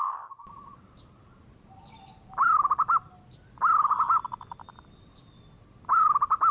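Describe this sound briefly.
Zebra dove (perkutut) cooing: phrases of rolling, trilled coos at one steady pitch with short, louder, higher notes.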